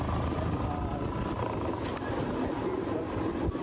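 Motorcycle running on the move, with a steady low wind rumble over the microphone; a voice is faintly heard now and then.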